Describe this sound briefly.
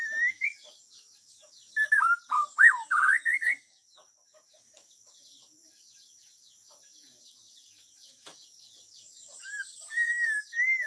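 Bornean white-rumped shama singing clear whistled phrases of quick rising and falling notes, in two spells.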